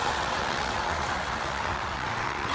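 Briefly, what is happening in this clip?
Highway traffic.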